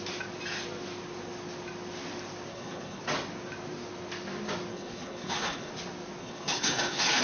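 Light taps of pastry tartlet shells being set down on a ceramic plate over a steady hum, then a louder burst of clattering and scraping near the end.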